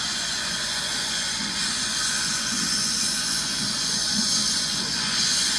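Steam locomotive hissing steam, a steady hiss over a low rumble, swelling slightly near the end.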